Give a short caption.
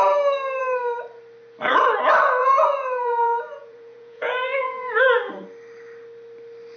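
A corgi howling over and over, each howl starting loud and sliding down in pitch, the later howls shorter and wavering.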